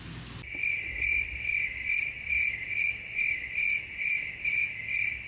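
A smartphone on speakerphone playing an outgoing call's ringing tone. It is a high, thin tone that pulses evenly about two to three times a second, starting about half a second in.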